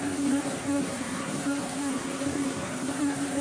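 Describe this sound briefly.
Compact ring spinning frame running at full production: a loud, steady mechanical drone with a strong, even hum tone over dense whirring.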